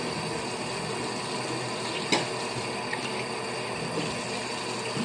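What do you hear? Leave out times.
Bathroom sink tap running steadily while hands are washed under the stream.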